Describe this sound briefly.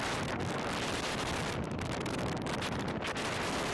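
Wind buffeting the microphone: a loud, steady rushing roar that drowns out everything else, dipping briefly a few times.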